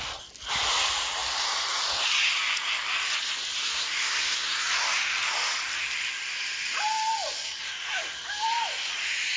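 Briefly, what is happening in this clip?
Garden hose spraying water in a steady hiss while a dog is rinsed.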